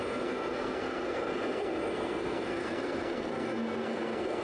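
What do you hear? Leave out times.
Belgian MS96 electric multiple unit passing close by at a level crossing.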